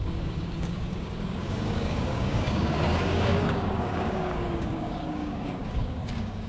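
A motor vehicle's engine running close by. It grows louder to a peak about three seconds in, its pitch rising and then falling, and then eases off as it passes.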